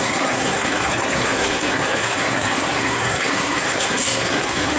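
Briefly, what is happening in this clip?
Coconut fish curry simmering and bubbling in a pot on a gas stove, a steady liquid sizzle.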